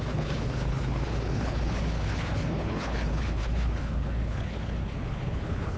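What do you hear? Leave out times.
Road traffic passing close by.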